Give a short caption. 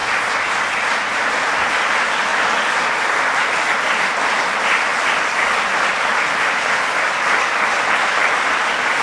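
Audience applauding steadily after a solo piano performance.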